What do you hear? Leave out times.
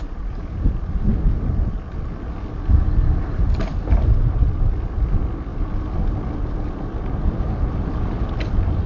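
Wind buffeting the microphone of a moving rider in uneven gusts, with a faint steady hum underneath.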